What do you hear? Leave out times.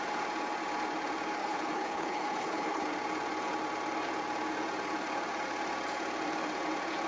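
8mm film projector running steadily: a constant mechanical whir and clatter from its motor and film drive, with a few faint ticks.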